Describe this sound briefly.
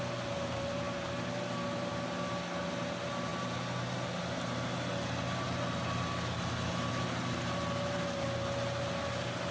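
Kubota M6040SU tractor's four-cylinder diesel engine running under load as the tractor drives a rear rotary tiller through a flooded rice paddy on steel cage wheels.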